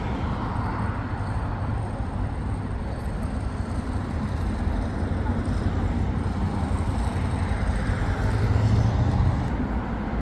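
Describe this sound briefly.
City street ambience: steady traffic noise with the voices of passers-by.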